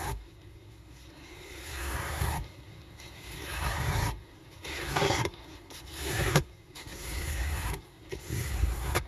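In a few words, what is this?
squeegee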